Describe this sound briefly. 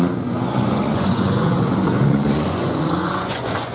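Several demolition derby cars' engines running and revving together, their pitches rising and falling.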